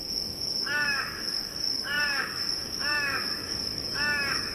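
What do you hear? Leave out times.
Crickets trilling steadily in a continuous high chorus.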